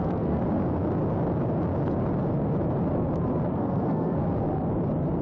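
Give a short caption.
Steady road and wind noise inside a police patrol car travelling at highway speed on the interstate.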